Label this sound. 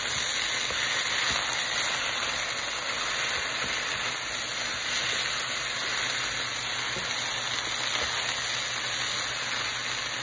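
frying food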